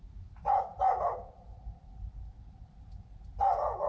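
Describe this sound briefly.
Dog barking in short volleys of one to three barks, about eight in all, each leaving a ringing echo behind it. It is barking at a bear prowling around the hut in the dark.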